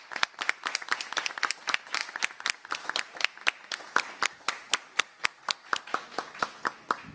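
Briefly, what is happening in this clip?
Applause from a small group in a hearing room.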